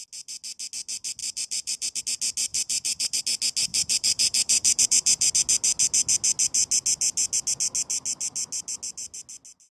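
Cicada singing: a fast, even pulsing buzz of about eight pulses a second. It swells to a peak midway, then fades and stops shortly before nine and a half seconds in.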